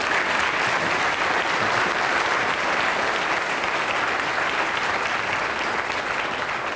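Lecture-theatre audience applauding steadily, fading a little near the end.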